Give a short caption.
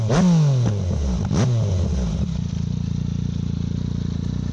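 Yamaha Tracer 900 GT's 847 cc three-cylinder engine breathing through an Arrow 3-into-1 full exhaust with X-Kone silencer, revved in neutral.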